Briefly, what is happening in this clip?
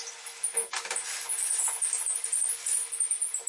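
The blade-raising handwheel crank of a homemade table saw being turned by hand, its mechanism giving faint squeaks and scratchy clicks as the blade rises.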